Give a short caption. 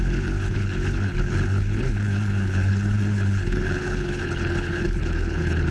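Dirt bike engine running under way on a trail ride, its pitch rising and falling with the throttle.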